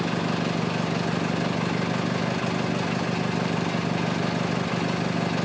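1980 International Cub Cadet 582 garden tractor engine running steadily, warming up just after a cold start at about 40 degrees.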